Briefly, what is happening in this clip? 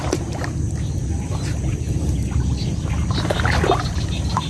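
Low, steady rumble of wind buffeting the microphone, with a few faint clicks and rustles.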